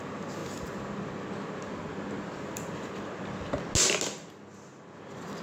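One sharp knock on the tabletop about three and a half seconds in as a glue bottle and scissors are handled, with a few faint clicks before it over a low steady hiss.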